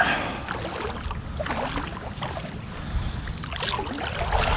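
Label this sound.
cast net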